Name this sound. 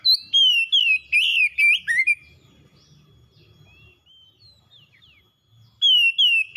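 magpie-robin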